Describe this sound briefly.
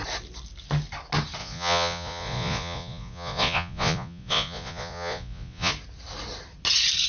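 Paper lid of an instant ramen cup being peeled back and torn off in several short rustling, tearing bursts. A few sharp clicks come in between.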